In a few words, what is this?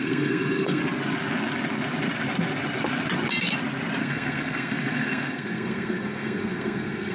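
pot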